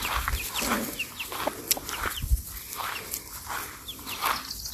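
Chickens clucking faintly in short scattered calls.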